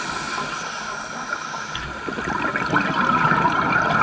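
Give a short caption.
Scuba diver breathing through a regulator underwater.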